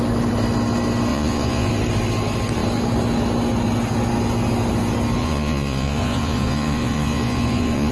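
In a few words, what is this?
machine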